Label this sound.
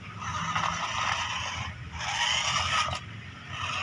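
toy motor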